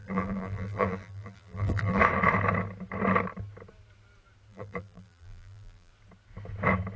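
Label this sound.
paintball marker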